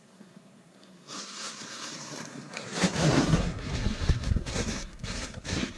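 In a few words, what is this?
microphone noise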